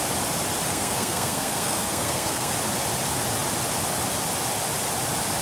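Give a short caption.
Kravica Waterfall's cascades: a steady, unbroken rush of falling water.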